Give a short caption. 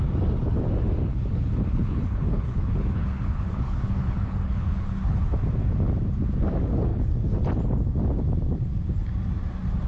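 Wind buffeting the microphone of a GoPro on a bicycle riding at about 20 km/h, a steady low rumble throughout. A car that has just overtaken pulls away.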